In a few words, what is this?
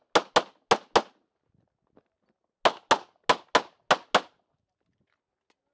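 pistol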